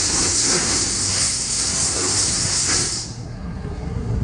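Compressed air hissing steadily from a handheld air blow gun aimed at steel wheel rims, over a steady low hum. The air cuts off about three seconds in.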